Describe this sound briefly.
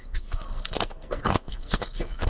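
Thin, brittle frozen milk ice being bitten and chewed close to the microphone: a fast, continuous run of crisp crunches and crackles, with small cracks as shards are snapped off by hand.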